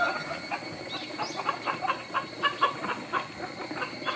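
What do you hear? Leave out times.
Chickens clucking with many short, sharp calls.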